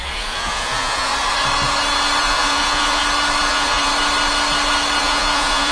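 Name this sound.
heat gun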